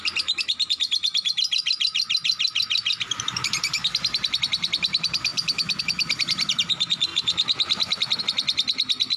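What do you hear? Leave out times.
Blue cobalt lovebird chattering in a long, fast, unbroken run of shrill chirps.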